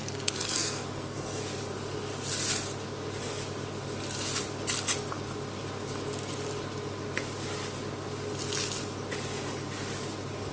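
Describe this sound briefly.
Carbonized rice husk rustling and pattering as it is scooped by hand from a plastic basin and dropped into a clear plastic cup, in soft irregular bursts over a steady low hum.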